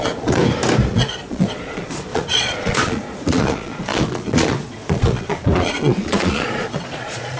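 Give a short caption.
Handling noise: irregular knocks, clicks and scrapes as a bowl and fork are moved about by hand.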